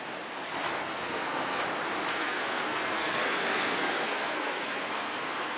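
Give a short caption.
Surf washing steadily on the beach, swelling a little part-way through.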